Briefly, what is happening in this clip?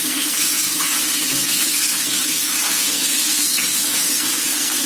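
Cold water from a kitchen tap pouring onto broccoli florets in a stainless steel colander, a steady rush of splashing water.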